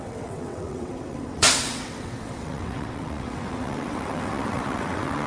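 Škoda 14TrSF electric trolleybus approaching with a steady low hum. A sharp hiss of released air from its brakes comes about one and a half seconds in and fades within half a second. Its running noise then grows louder as it draws nearer.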